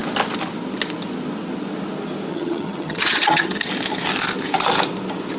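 A handful of mixed pecans, walnuts and sliced almonds being handled: a couple of seconds of dry rustling and crunching starting about halfway in.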